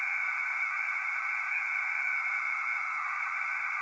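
QO-100 satellite narrowband beacon received on an RTL-SDR through a Sky dish's Visiblewave LNB, played as a steady tone over receiver hiss. The beacon's note shifts as the cheap LNB drifts off frequency; it should be rock steady.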